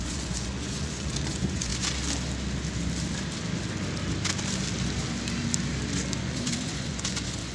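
Dry sand-cement clumps crumbled by hand, a gritty crackle of many small crunches as the powder and grains pour down, over a low steady rumble.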